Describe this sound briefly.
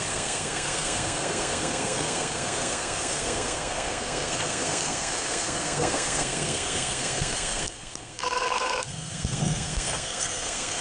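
Wind blowing across the microphone and water rushing past the hulls of a trimaran sailing through choppy sea: a steady, hissing rush that swells and eases in gusts.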